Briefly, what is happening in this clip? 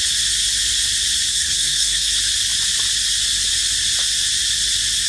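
A loud chorus of cicadas buzzing in one steady, unbroken high-pitched drone.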